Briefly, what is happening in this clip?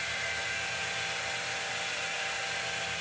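Handheld Flex electric polisher running steadily with a high motor whine, its spinning abrasive disc grinding and honing a vertical stone wall.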